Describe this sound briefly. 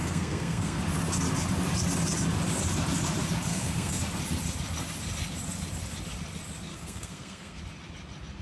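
Sydney Trains Waratah (A set) double-deck electric train running past close by.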